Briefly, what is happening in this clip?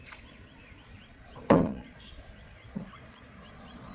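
Outdoor river ambience with birds calling and a steady repeating high chirp.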